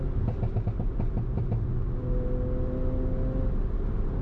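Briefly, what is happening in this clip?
VW MK7 GTI's turbocharged 2.0-litre four-cylinder engine under way.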